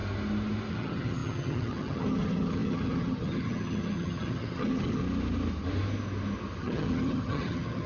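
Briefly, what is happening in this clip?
Diesel engine of a Western Star truck hauling a lowboy trailer, a steady low drone that swells and eases a little as it pulls.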